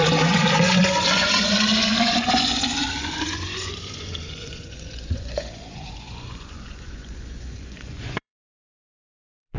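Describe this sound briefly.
Liquid rust remover poured from a jar into a rusty metal cylinder holding the scabbard fittings: a splashing pour whose pitch climbs as the vessel fills, settling into a fizzing hiss as the acid works on the rust.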